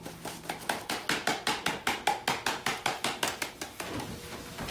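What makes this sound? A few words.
machine hum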